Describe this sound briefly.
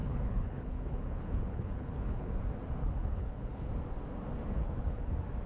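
Steady rumble and road noise of a moving double-decker tour bus and the city traffic around it, heard from the open upper deck.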